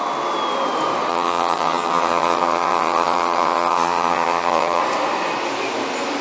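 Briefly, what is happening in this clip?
Steady rushing rumble of model vehicles running on a miniature layout, with a radio-controlled truck and a model train both moving.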